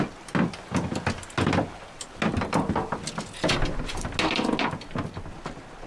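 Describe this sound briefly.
A run of knocks and thumps from fishing gear being handled against a boat's metal rail and deck.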